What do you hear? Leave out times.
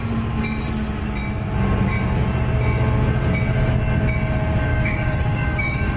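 A Metra commuter train, a diesel locomotive pulling bilevel passenger coaches, approaching and passing along the platform.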